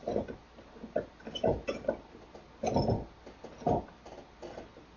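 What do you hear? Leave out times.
Wooden handscrew clamp being opened by hand: its handles and threaded spindles are turned, giving a scattered series of small, irregular wooden knocks and clicks.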